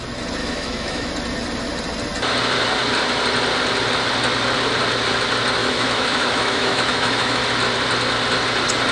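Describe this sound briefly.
Bridgeport milling machine's spindle motor coming up to speed and running steadily.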